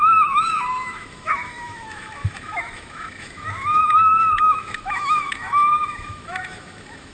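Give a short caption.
Harnessed sled huskies whining and howling, over and over, in long wavering high-pitched cries, the excited noise of a dog team held back before a run.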